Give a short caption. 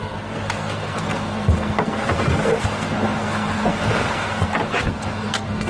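Boat engine idling with a steady low hum, under wind and water noise.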